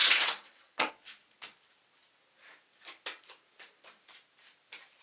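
A deck of tarot cards shuffled by hand: a dense, fast rush of card flicks in the first half-second, then scattered light clicks and taps as the cards are handled.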